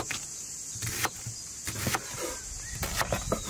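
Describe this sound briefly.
Large kitchen knife cutting on a wooden cutting board.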